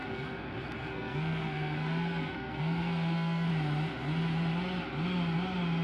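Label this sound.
chainsaw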